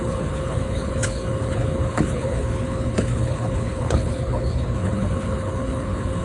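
Four sharp impacts about a second apart as a man's sneakers strike the concrete during high leg kicks, over a steady background hum with a faint continuous tone.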